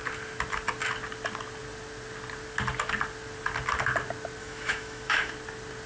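Computer keyboard being typed on: quick runs of keystrokes in a few short bursts, with a faint steady hum underneath.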